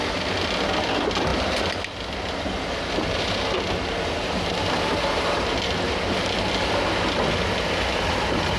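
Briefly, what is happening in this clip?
Diesel-hydraulic shunting locomotive rolling slowly through a station, heard from its cab.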